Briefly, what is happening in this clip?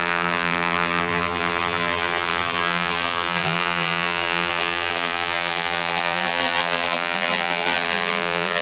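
Turbocharged diesel engine of a light pro stock pulling tractor running flat out under heavy load as it drags a weight-transfer sled, its pitch wavering up and down.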